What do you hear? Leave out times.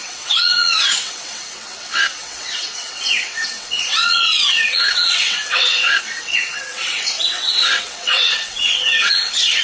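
Several birds calling.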